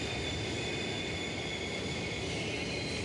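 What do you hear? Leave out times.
New York City subway train moving along the terminal tracks.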